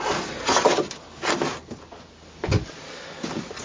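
Power leads and a plug being handled against a wooden bench: several short bursts of rustling and knocking, with a dull thump about two and a half seconds in.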